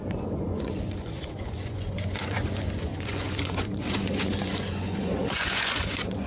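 A thin plastic bag crinkling as scissors work against it, with a sharp snip just under two and a half seconds in and a louder rustle of the plastic about five and a half seconds in.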